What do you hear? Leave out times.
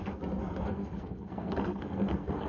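Wheeled plastic garbage bin being pushed across gravel.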